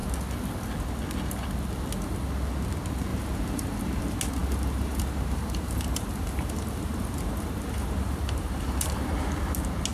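Wood fire burning in a stove, its thin branches crackling with irregular sharp pops over a low steady rumble. The two loudest pops come about four and a half and eight and a half seconds in.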